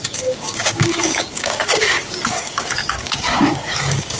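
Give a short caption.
Dry, gritty sand-cement clumps crushed and crumbled by hand, with crumbs and grit falling into a plastic bowl. It is a dense, irregular run of short crunches and crackles over a gritty hiss.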